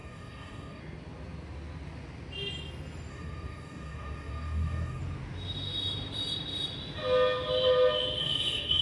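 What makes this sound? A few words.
horn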